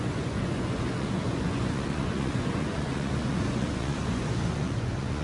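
Steady, loud rushing of air and fans in a walk-in refrigerated cooler: the constant noise of the refrigeration blowers, deepest in the low range, with no distinct knocks or changes.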